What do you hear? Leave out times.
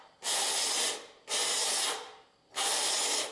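Pneumatic cavity-spray (anti-corrosion) gun hissing in five trigger bursts, each cut off sharply.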